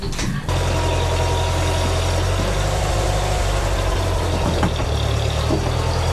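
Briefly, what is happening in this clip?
A few knocks and clatter.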